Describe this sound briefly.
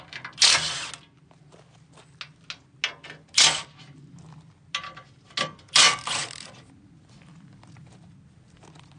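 Cordless drill whirring in four short runs as it backs the screws out of a sheet-metal cover, with small clicks of screws being handled in between.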